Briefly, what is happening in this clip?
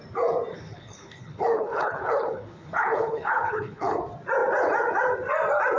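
Dogs in a shelter kennel block barking almost without pause, bark after bark in quick runs.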